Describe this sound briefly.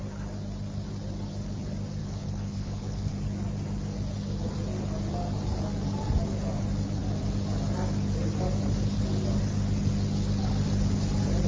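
Steady low hum and rumble in the background of an old Quran recitation recording, growing gradually louder, with faint indistinct voices, in the pause between verses.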